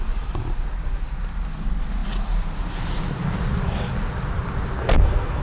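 A Nissan Navara ute's door shutting with a single loud thump about four and a half seconds in, over a low, steady rumble.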